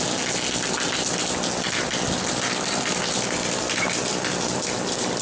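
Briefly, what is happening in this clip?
Steady rain falling, an even hiss with many close drops ticking and pattering on surfaces.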